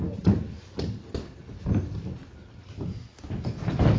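Boxing gloves landing punches: a series of sharp, irregularly spaced thuds, about seven in four seconds, the loudest about half a second in.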